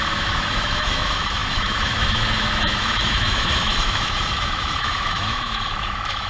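Police motorcycle's engine running steadily as it rides at speed in pursuit, with rushing noise and a steady high-pitched tone over it.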